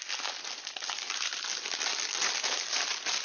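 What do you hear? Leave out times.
Cellophane shrink wrap being peeled and pulled off a CD jewel case.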